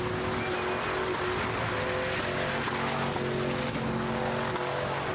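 Car doing a burnout or donuts: the engine is held at high revs, its note stepping up and down a little, while the spinning tyres squeal on the pavement.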